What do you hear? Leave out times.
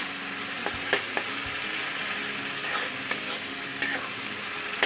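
Onion-tomato masala with ginger-garlic paste sizzling in oil in a kadai as it is fried down (kosha), stirred with a metal spatula. The spatula clicks and scrapes sharply against the pan now and then over a steady sizzle.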